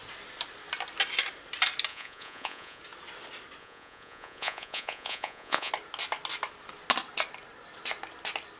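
Spray bottle of 91% rubbing alcohol squirting in a series of short, sharp sprays, in quick clusters with pauses between, disinfecting freshly washed makeup brushes.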